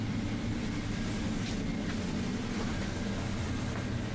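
A steady low hum, with a couple of faint ticks, one about one and a half seconds in.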